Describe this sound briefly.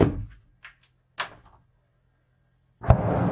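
Handling noise inside a hunting blind: a loud knock, a few lighter clicks.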